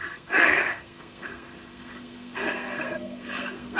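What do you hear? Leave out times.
A young woman crying.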